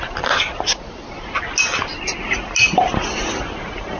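A baby being spoon-fed puree: wet mouth and lip smacks with a few sharp clicks, the loudest near the end.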